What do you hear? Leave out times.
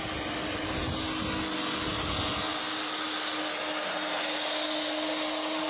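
Stainless-steel high-speed electric herb grinder running, its motor and blades whirring steadily with a rushing sound as it grinds herbs into fine powder.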